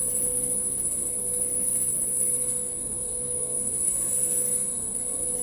room, Novigrad, Croatia - air conditioning